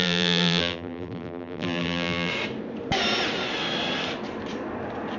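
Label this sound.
cordless drill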